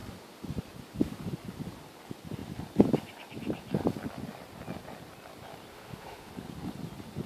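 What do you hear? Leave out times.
Hoofbeats of a ridden horse trotting on grass: irregular dull thuds.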